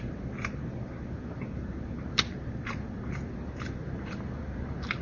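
Close-up mouth sounds of a person chewing a mouthful of meat and rice: a string of about ten short, irregular clicks from the lips and tongue, one sharper than the rest a little before halfway.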